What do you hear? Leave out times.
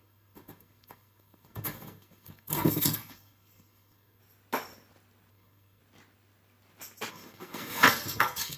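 Maine Coon cat scrambling and pouncing in and around cardboard boxes on a wood floor, making irregular bursts of scratching, rustling and knocks.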